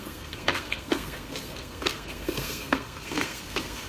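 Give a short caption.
Eating sounds.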